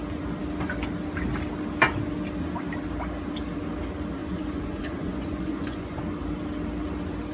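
Water dripping and splashing in a stainless steel sink as an endoscope and its coiled tubing are handled, with scattered small clicks, the sharpest about one and a half seconds in. A steady hum runs underneath.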